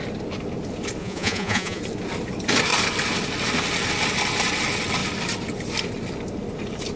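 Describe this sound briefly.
Steady hum inside a car cabin, with scattered small clicks and rustles of eating and handling food and drink cups.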